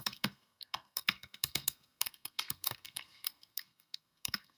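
Typing on a computer keyboard: an irregular run of key clicks, several a second.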